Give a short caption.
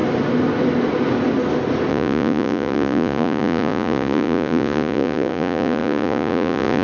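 Autorack freight cars rolling past close by: the steady, loud rumble and clatter of steel wheels on rail, with a steady hum running under it.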